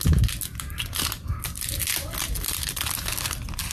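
Foil trading-card pack wrapper crinkling and crackling in the hands as it is squeezed and torn open, with a dull low bump about half a second in.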